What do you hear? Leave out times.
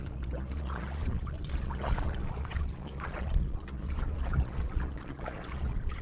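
Wind buffeting the microphone in a steady low rumble, over frequent short splashes and drips of water from a kayak paddle being worked against a headwind.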